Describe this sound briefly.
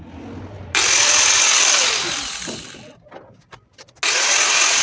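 Corded angle grinder cutting steel at the front of an old truck.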